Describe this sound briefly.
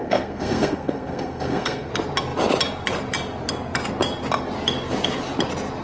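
Chopsticks clicking and scraping against a ceramic bowl as rice and food are shoveled into the mouth.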